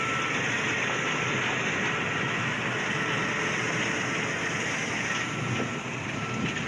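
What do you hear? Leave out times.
Heavy construction machinery running.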